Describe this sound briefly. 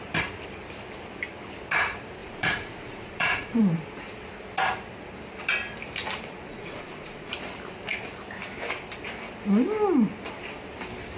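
A person eating green papaya salad with her fingers.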